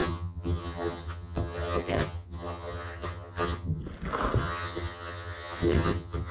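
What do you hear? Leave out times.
Hands kneading and folding glossy slime mixed with soft clay and foam beads.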